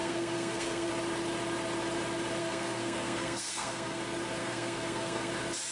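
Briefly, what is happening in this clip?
A garage heater's blower runs with a steady hum.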